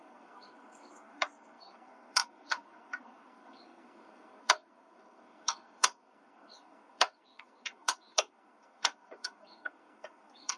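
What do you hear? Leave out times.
Scattered sharp metallic clicks, about twenty at irregular intervals, some in quick pairs, as a 12 mm wrench is worked onto and turned on a bolt, over a faint steady hiss.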